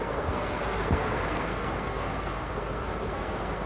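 Steady city street traffic noise, with one brief knock about a second in.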